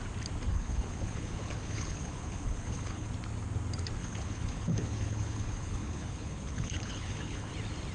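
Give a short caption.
Steady low rumble of wind on the microphone and water around a kayak hull, with a few light knocks and clicks from handling the rod and reel.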